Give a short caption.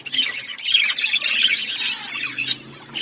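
A flock of budgerigars chattering, many birds at once in a dense, high-pitched warble that hardly pauses.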